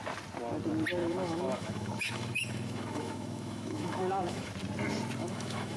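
A voice talking quietly, broken by three short, sharp high squeaks, over a steady low hum that sets in about half a second in.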